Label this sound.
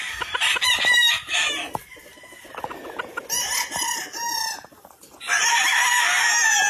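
rooster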